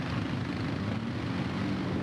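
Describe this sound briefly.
Several ATV engines running together, their pitch rising and falling as the quads work through a muddy trail.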